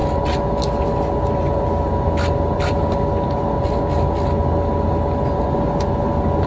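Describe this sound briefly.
Cabin noise of the L0 series maglev train pulling away from standstill and slowly gathering speed: a steady low rumble with two constant hum tones, and scattered light clicks and creaks.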